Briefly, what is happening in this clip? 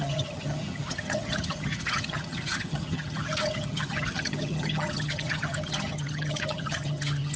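Water splashing and trickling in a metal basin as a whole raw chicken is rinsed by hand, with many small splashes and drips; the bird is lifted so water pours off it back into the basin.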